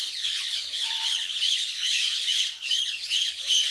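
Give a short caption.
Common myna calling nonstop in a long run of harsh, rapid squawking chatter.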